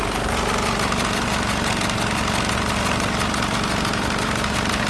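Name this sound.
diesel engine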